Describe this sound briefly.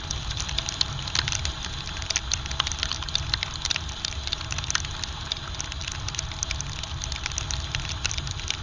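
Motorcycle riding at speed in rain: wind rushing over a body-mounted camera as a heavy low rumble, with a steady crackle of raindrops hitting the camera and the rider's rain jacket, and the bike's engine running underneath.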